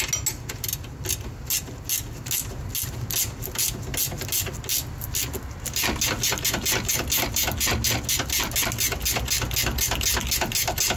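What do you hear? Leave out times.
Ratchet wrench clicking as the lower mounting bolt of a rear shock absorber is run in and tightened.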